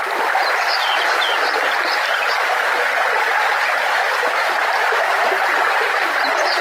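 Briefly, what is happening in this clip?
Shallow brook flowing steadily over its bed, an even, unbroken water sound.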